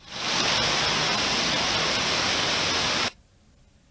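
Heavy rain falling, a loud steady hiss that swells in quickly and cuts off abruptly about three seconds later.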